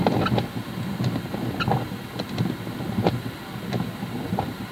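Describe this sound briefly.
Inside a car's cabin in rain: a low, uneven rumble with scattered small ticks of raindrops hitting the roof and windscreen.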